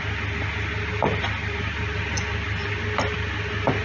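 Handheld tube cutter being tightened and turned on a pipe to score a small cut: three short sharp ticks, about one, three and nearly four seconds in, over a steady low hum.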